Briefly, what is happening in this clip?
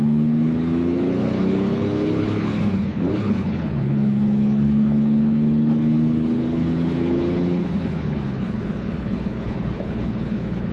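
Rebuilt air-cooled flat-six of a 1965 Chevrolet Corvair Monza 110, with a new cam, heads and aftermarket exhaust, accelerating up through the gears, heard from inside the cabin.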